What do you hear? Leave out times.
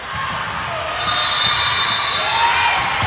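Volleyball game sounds in a large gym.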